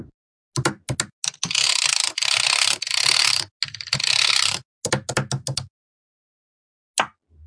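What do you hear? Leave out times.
Small magnetic balls clicking sharply as they snap onto one another, one by one, with stretches of rattling as clusters of balls are shuffled together.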